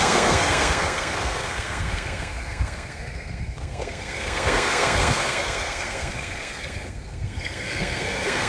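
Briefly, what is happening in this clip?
Ocean surf.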